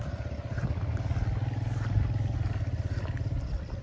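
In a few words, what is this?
motorcycle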